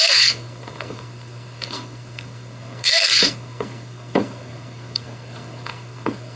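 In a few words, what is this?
electric motor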